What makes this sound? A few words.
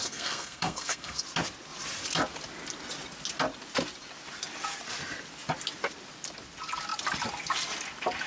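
metal bowl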